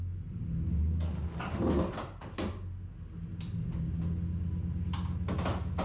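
Tandem-axle boat trailer's leaf-spring suspension popping and creaking while being backed through a tight turn. There is a string of sharp pops and clunks, several close together in the first few seconds and again near the end, over the steady hum of the tow vehicle's engine. The noise comes from the equalizer and spring hangers turning on dry, ungreased bolts.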